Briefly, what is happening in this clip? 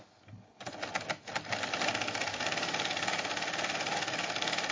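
LEGO Technic film projector's claw film-advance mechanism running: a fast, even clatter of plastic parts jerking the PVC film strip forward.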